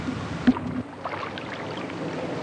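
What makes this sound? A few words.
wind and water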